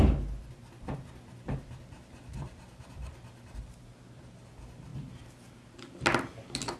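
Caran d'Ache Luminance coloured pencil scratching and rubbing lightly on paper as a blending layer is laid down. There is a knock just after the start and two louder clacks about six to six and a half seconds in.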